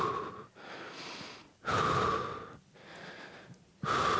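A man breathing hard from exertion through a close headset microphone: three strong breaths about two seconds apart, one with each dumbbell reverse-fly rep, with quieter breaths between them.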